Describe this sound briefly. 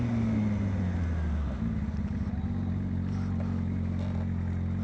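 Yamaha R6 inline-four sportbike engine through a Two Brothers aftermarket exhaust. It winds down as the bike slows.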